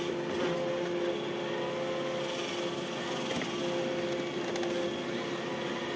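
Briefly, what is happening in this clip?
Robot vacuum cleaner running and driving along, heard close up: a steady motor hum with two held tones, with a couple of light knocks.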